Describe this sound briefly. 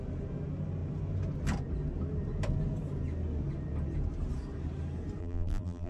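Komatsu wheel loader's diesel engine running steadily while pushing snow, with a few short knocks.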